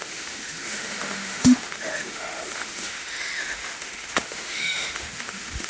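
Goats bleating a few times, short arching calls, with one sharp knock about one and a half seconds in and a smaller click later.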